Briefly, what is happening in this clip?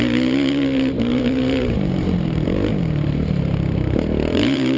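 2013 Suzuki RM-Z450 motocross bike's single-cylinder four-stroke engine revving hard, its pitch climbing and dropping again and again as the rider accelerates, shifts and backs off around the track.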